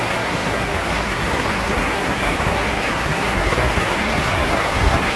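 Steady rain falling, heard as a continuous even hiss.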